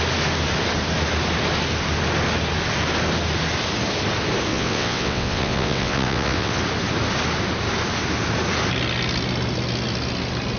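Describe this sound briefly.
Wind rushing over the microphone and water rushing past the hull on the open deck of a passenger ferry under way, with a steady low engine hum beneath.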